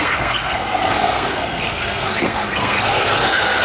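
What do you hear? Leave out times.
Radio-controlled truggies racing on a dirt track: their motors whine, rising and falling in pitch as the cars accelerate and brake.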